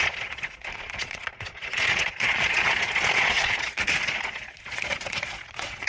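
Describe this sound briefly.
Plastic-wrapped medical supplies crinkling and rustling as they are handled and pushed into a clear plastic suction canister, with irregular light clinks and knocks of hard plastic.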